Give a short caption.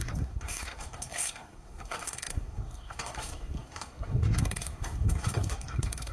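Socket ratchet wrench clicking in a quick, uneven run as it is swung back and forth, tightening the nut on a hinge carriage bolt.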